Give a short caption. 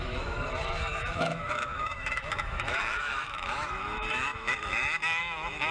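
Several small motorcycles racing around a dirt track, their engines revving up and down, several at once with rising and falling pitch.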